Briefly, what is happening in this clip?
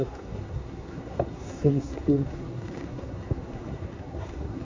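Rumble and wind noise from a bicycle rolling along a paved path, with a muffled voice now and then.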